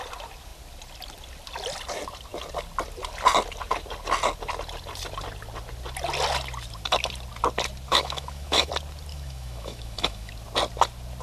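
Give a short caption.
Feet in DVS Enduro Heir skate shoes stepping and sloshing through shallow creek water, with irregular splashes over the trickle of the stream.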